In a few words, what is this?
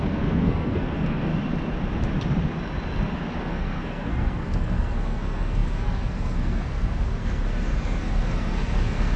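motorcycle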